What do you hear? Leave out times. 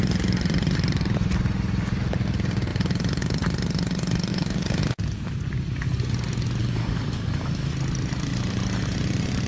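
Small 50cc dirt bike engine running as it is ridden around.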